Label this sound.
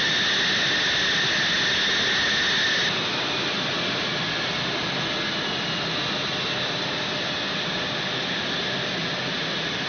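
jet engine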